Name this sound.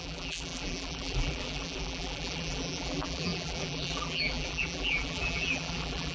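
bird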